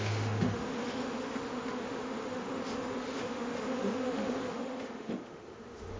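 A mass of honey bees buzzing around opened hives, a dense, steady hum, with a couple of faint knocks.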